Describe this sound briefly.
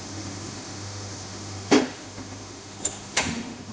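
Mutton and tomato broth cooking down in an aluminium karahi over a steady low hum.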